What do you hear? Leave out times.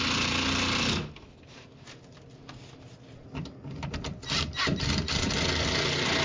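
A handheld power tool running bolts in.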